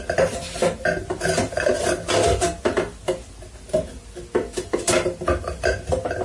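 Irregular metal clinks, knocks and scrapes of a bolt and a round steel shelf being worked inside an emptied steel fire-extinguisher body. The hollow shell rings briefly after the knocks, and the loudest knock comes a little over two seconds in.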